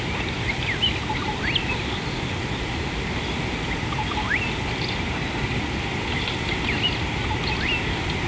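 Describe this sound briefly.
Outdoor ambience: many short bird chirps and whistles scattered over a steady low background noise.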